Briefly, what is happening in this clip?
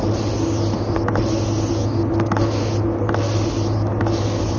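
A steady low electrical hum.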